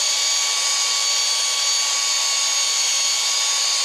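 Cordless drill running at a steady low speed, driving a cylinder hone in the bore of a Ford Barra engine block. Its motor whine holds one even pitch.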